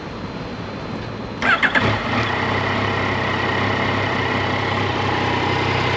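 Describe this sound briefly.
A 2020 Yamaha XSR900's 847 cc inline three-cylinder engine being started.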